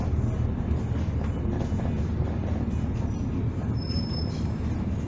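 Interior drone of a Volvo Super Olympian double-decker bus: its diesel engine and drivetrain running steadily, heard from inside the passenger cabin. Thin high whines come and go over the drone, one brief and clear about four seconds in.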